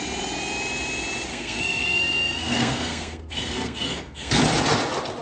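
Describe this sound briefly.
Cordless drill spinning a scissor jack's screw.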